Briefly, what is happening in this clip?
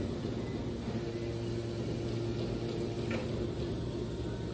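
Hydraulic scrap-metal baler running: a steady hum and rumble from its electric motor and hydraulic pump.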